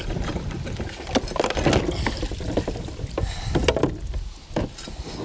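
Kayak pedal drive knocking and clunking against its mount as it is hauled up out of the hull, several sharp knocks over a few seconds. Underneath is a steady low rumble of moving river water and wind on the microphone, fading near the end.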